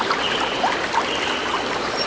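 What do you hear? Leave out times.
Steady rush of a waterfall's falling water, with small birds chirping over it.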